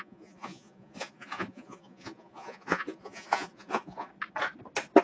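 Irregular light clicks and scrapes of hands handling things on the tabletop, faint at first and coming thicker in the second half.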